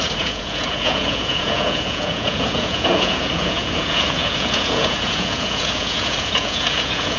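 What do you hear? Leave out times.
Caterpillar tracked excavator's diesel engine running under load as it moves a steel sand-dredge pontoon over a gravel road, with the hull grinding and scraping across the ground.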